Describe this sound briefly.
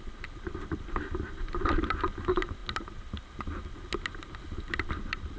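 Steady rush of a fast-flowing river, with scattered clicks and scuffs from footsteps on a wet, muddy path and the camera being jostled.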